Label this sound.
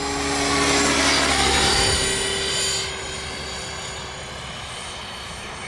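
RC helicopter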